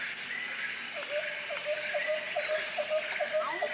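Rural outdoor ambience: a steady chorus of insects with short bird chirps, joined about a second in by an evenly repeated short low call, about four a second, that runs on to the end.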